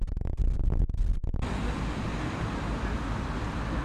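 Wind buffeting the microphone in a heavy, gusting low rumble. About one and a half seconds in, it cuts abruptly to a steady, even rush of wind and outdoor noise.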